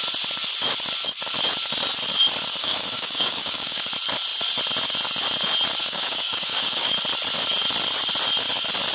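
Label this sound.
CNC router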